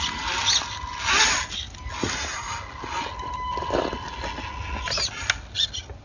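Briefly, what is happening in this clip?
Scale RC rock crawler's electric motor and geared drivetrain whining in short stop-start bursts as it is throttled on and off over rocks, with a thin steady high whine at times between bursts.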